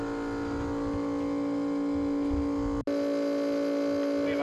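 Steady hum of a small electric fuel transfer pump drawing gasoline from the fuel bladder. It breaks for an instant about three seconds in and carries on at a slightly changed pitch.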